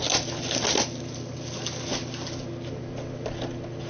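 Hands opening a cardboard trading-card box: a few sharp crinkles and taps in the first second, then a couple of softer clicks near the end, over a steady low hum.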